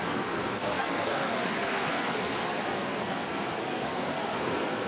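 Water pouring from plastic buckets into shallow surf, over the steady wash of small waves at the water's edge.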